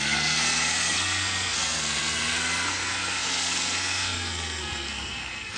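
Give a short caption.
Turbocharged Farmtrac tractor's diesel engine working under load while pulling a disc harrow, its pitch rising and falling again and again as the revs swing.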